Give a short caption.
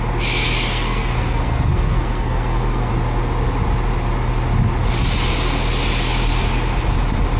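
A British Rail Class 168 diesel multiple unit idling at the platform, its underfloor diesel engines giving a steady low hum.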